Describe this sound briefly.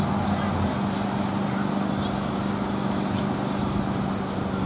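Steady low hum over faint, indistinct background noise.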